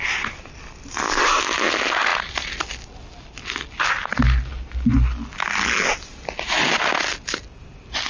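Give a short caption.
Boots crunching and scuffing in fresh snow, in irregular steps.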